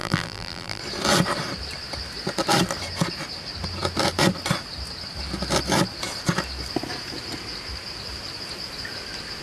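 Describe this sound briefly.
Steady, high-pitched insect chorus with a fine pulsing buzz, like crickets or cicadas.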